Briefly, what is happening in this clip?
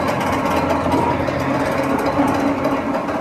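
Asus Zenbo robot's small drive motors whirring as it turns and rolls across a tiled floor.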